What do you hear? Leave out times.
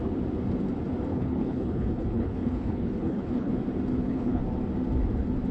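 Steady low road and engine rumble inside a Mercedes-Benz car's cabin as it drives slowly along a city street.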